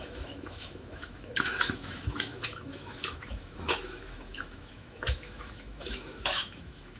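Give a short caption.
Eating rice and curries by hand from a steel plate: fingers mixing and scraping food against the metal, and chewing with wet smacks, as many irregular soft clicks and squelches.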